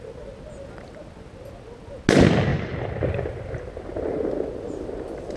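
A single shot from an over-under shotgun about two seconds in, its report echoing and fading away over the next two seconds. A short sharp click follows near the end.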